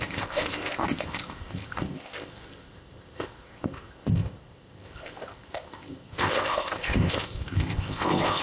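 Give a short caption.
Wet fishing net being hauled by hand over the side of a small wooden boat.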